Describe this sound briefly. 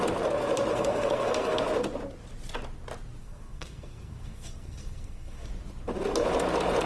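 Electric sewing machine stitching a binding through quilted layers.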